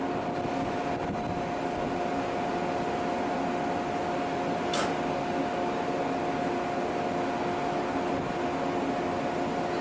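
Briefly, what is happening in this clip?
JR West 223 series electric multiple unit standing at the platform with a steady hum from its onboard equipment.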